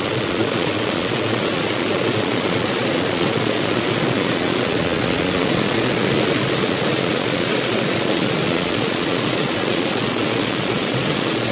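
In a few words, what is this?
rain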